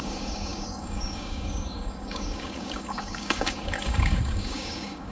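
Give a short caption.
Water trickling and dripping as a wet magnet-fishing rope is hauled in out of a canal, with a few faint bird chirps.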